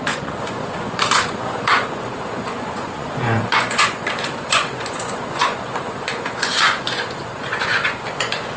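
Hands opening a small cardboard medicine carton and breaking its seal sticker to take out a syrup bottle: scattered, irregular light clicks and crackles of card and paper, with the sharpest snaps about one and a half and six and a half seconds in.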